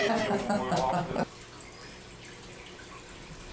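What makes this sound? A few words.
voice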